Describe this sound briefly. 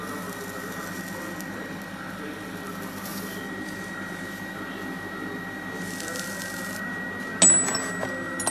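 An induction heater hums steadily on standby with a constant faint high tone, and metal tools clink a few times.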